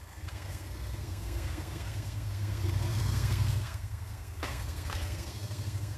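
A spatula stirring thick gravy in a steel pan. Under it is a low rumble that swells to its loudest about three seconds in and then eases.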